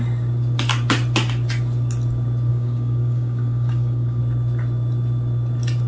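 A fork cutting through a stack of pancakes, clicking sharply against the plate three times about half a second in and once more near the end, over a steady low hum.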